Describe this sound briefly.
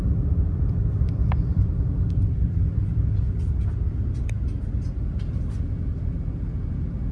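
Steady low rumble of a container ship's engine and machinery under way, heard in the wheelhouse.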